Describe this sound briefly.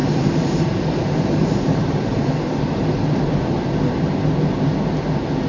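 Engine hum and road noise inside a moving car.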